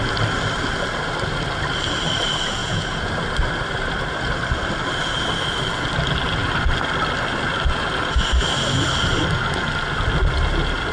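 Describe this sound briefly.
Underwater sound picked up by a camera in its waterproof housing.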